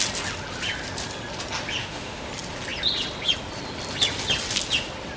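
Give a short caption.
Southern cassowary chicks peeping.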